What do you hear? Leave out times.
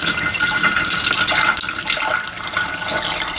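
Malt-extract wort pouring from a pot through a plastic funnel into a glass flask, splashing steadily as the flask fills.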